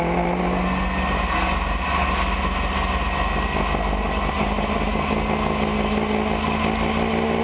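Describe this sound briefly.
Open-cockpit race car's engine running hard on a lap, its pitch climbing under acceleration and falling or stepping at each gear change and slowing.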